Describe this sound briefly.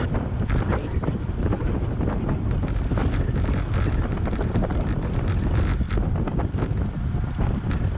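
Wind rushing over the microphone of a camera on a moving road bike, a steady low rumble.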